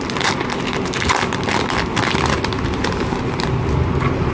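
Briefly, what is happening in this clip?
Foil wrapper of a Panini Threads basketball card pack being handled and torn open.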